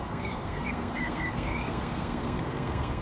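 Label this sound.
bird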